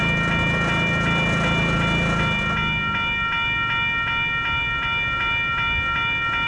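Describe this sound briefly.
Railroad crossing bell ringing steadily, a rapid pulsing ring.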